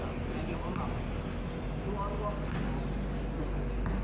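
Basketball bouncing on an outdoor hard court: a few separate sharp bounces, the loudest about a second in, another a little before three seconds, and one at the very end.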